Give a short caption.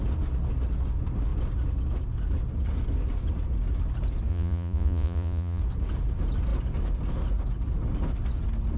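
Volkswagen Kombi van driving up a rough dirt road: a loud, steady engine and road rumble with continuous rattling and clattering.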